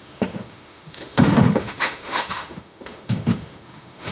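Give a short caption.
A large OSB sheet set down on sawhorses and the OSB track-saw jig laid on top of it: a series of wooden knocks and scrapes.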